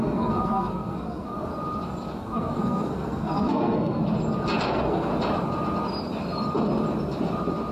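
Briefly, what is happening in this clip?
A heavy machine's backup alarm beeping steadily at an even pace.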